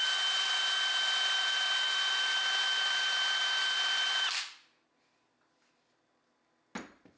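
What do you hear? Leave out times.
Power drill with a paddle mixer stirring a bucket of concrete underlayment.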